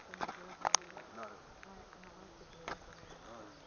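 A flying insect buzzing faintly with a low, steady hum, broken by a couple of sharp clicks about a second in and near three seconds.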